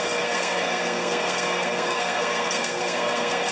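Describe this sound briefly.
Electric arc welding of a new steel foot onto a worn snowblower skid shoe.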